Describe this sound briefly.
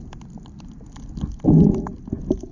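Muffled underwater noise heard through a waterproof camera housing: a steady low rumble.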